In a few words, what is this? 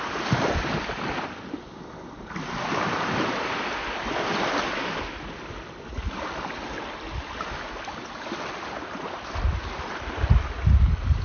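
waves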